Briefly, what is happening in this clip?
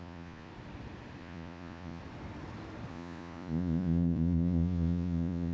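Thunder rumbling over the sea.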